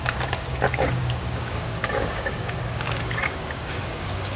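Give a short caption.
Plastic gear-oil pouch crackling in bursts of small clicks as it is squeezed and emptied into a differential fill hole, over a steady low hum.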